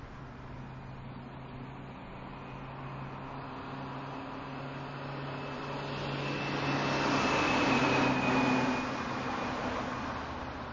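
Mouth-made imitation of street traffic: a steady low hum under a rushing noise that swells like a passing vehicle, peaking about seven and a half seconds in and then easing off.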